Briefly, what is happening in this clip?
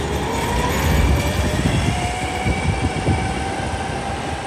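Castle Creations 2535 brushless motor on a 12S LiPo driving a large-scale electric RC monster truck, whining as the truck pulls away.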